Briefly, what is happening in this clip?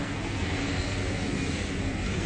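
Backhoe loader's diesel engine running steadily.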